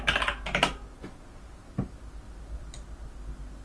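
Computer keyboard and mouse clicks while text is copied: a quick cluster of keystrokes in the first second, then single clicks about a second apart.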